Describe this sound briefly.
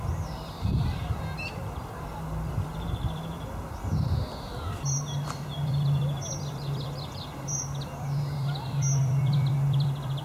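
Birds calling.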